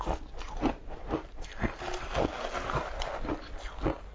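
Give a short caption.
Close-up crunching and chewing of mouthfuls of matcha-dusted shaved ice, a dense, irregular crackle of ice breaking between the teeth.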